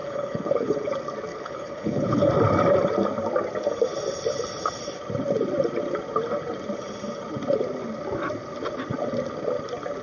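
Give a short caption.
Scuba diver breathing through a regulator underwater.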